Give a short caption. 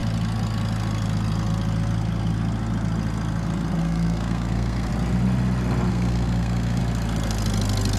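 Kubota L3940 compact tractor's four-cylinder diesel engine running steadily as the tractor drives slowly.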